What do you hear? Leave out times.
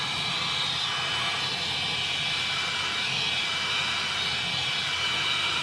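A Milwaukee heat gun runs steadily, its fan blowing hot air to melt frost and ice off a freezer's evaporator coils.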